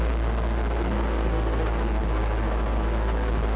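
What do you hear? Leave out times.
Paramotor engine and propeller running steadily in flight, a constant loud drone with a strong low hum, heard from the pilot's harness.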